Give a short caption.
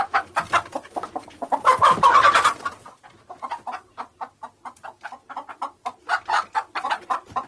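Chickens clucking in a near-continuous stream of short, rapid clucks, with a few louder calls standing out.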